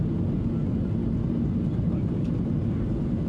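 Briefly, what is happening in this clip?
Steady low cabin noise of a Boeing 737-800 in its climb after take-off: the CFM56-7B engines running at climb power and the rush of air, heard from a window seat over the wing.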